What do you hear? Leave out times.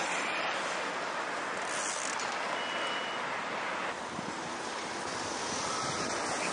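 Urban street ambience: a steady hiss of traffic noise with vehicles passing.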